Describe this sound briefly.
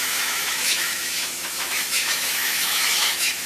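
Pipeline milking system running: a steady hiss of air with a low steady hum and irregular short clicks.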